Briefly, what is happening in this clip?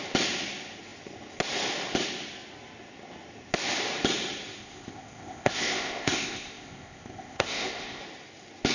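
TNT Massive Attack 13-shot firework cake firing its shots in sequence.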